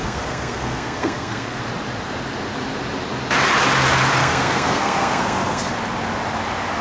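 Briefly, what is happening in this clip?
A tram running on a street track, its wheels rumbling over the rails, mixed with road traffic.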